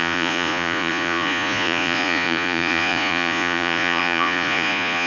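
Palm oil press machine running: a steady, even mechanical noise from its gear drive with a low steady hum through it, and one brief click near the end.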